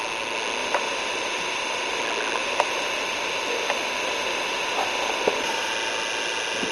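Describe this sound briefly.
Steady hiss of camcorder noise with faint fixed high-pitched whines, broken by a few faint, widely spaced clicks.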